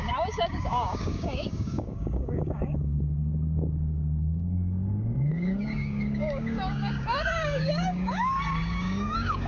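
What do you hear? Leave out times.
2017 Nissan 370Z's V6 engine revving up and down in repeated pulls while its tyres skid and squeal through drifts, heard from inside the cabin.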